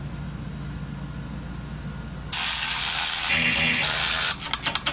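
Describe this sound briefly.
Cordless electric ratchet unscrewing oil pan bolts.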